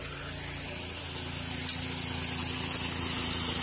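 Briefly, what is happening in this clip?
Small petrol engine of a portable rail grinder running steadily on the track.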